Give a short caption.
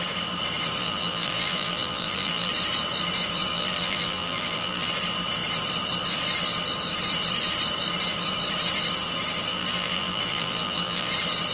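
A steady drone of several held tones.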